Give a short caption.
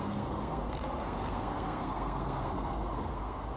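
Hong Kong double-decker tram heard from on board: a low rumble and motor hum that grows as the tram gets moving along the rails.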